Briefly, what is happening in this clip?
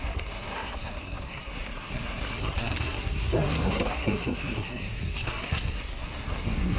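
Mountain bike riding down a dirt trail: wind buffeting the camera microphone over the rumble of the tyres, with frequent short jolts and rattles from bumps.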